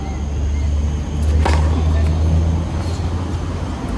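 A single sharp tennis racket strike on the ball, with a short ringing tail, about one and a half seconds in, over a steady low rumble.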